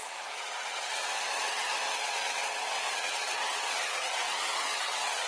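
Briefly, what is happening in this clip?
Oxy-fuel cutting torch hissing on its flame.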